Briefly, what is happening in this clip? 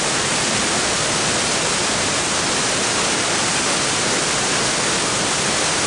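Arvalem (Harvalem) waterfall, close to the plunging water: a steady, unbroken rush of falling water, more hiss than rumble.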